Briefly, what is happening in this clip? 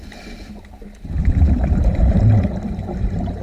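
Underwater sound of a diver's breathing.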